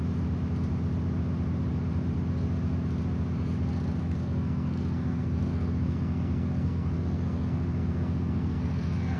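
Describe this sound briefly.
Irish Rail 29000 class diesel multiple unit heard from inside the passenger car: a steady low engine drone under the running noise.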